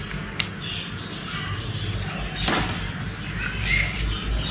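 Large scissors snipping through a strip of rubber slingshot band: a few faint, short cutting clicks over a low steady hum.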